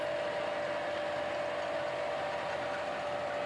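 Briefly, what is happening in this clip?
John Deere 9520RX track tractor's diesel engine running steadily under load as it pulls a 36-row DB90 corn planter.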